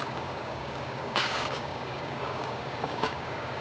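Steady low room hum and hiss, with a few soft handling noises from a foam model plane being turned in the hands, the clearest a short rustle about 1.2 s in.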